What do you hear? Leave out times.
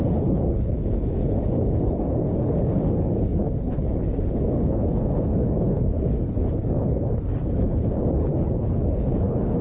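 Wind buffeting a GoPro Hero5 Black's microphone as a skier runs downhill.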